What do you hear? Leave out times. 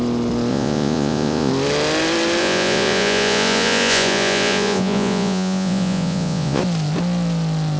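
Yamaha MT-09 three-cylinder engine through an Akrapovic carbon exhaust, heard on board while riding. The engine note climbs under throttle, drops abruptly at each quick upshift, and falls away in long glides as the bike slows, over and over.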